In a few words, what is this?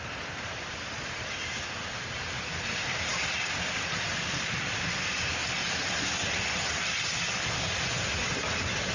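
steam train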